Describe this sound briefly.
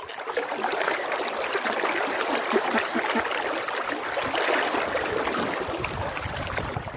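Fast-flowing, rain-swollen river water rushing and splashing right at the microphone around a swimmer.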